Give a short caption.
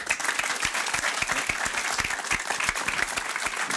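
A crowd applauding, many hands clapping together.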